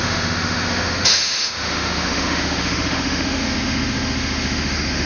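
Heavy vehicle's engine idling steadily, with a short sharp hiss of air brakes about a second in.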